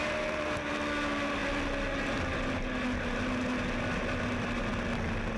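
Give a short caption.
Legend car's Yamaha four-cylinder motorcycle engine at racing speed, heard loud from inside the cockpit.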